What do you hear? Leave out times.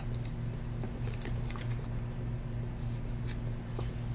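A trading card being slid into a rigid plastic top loader by hand: faint scattered scrapes and light plastic ticks over a steady low hum.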